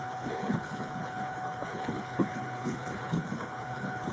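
Soft scattered rubs and light knocks of a Singer steam iron being pushed over cotton fabric on an ironing board, with the fabric handled and rustled near the end, over a faint steady hum.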